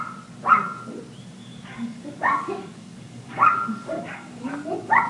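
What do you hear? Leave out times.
Small dogs barking.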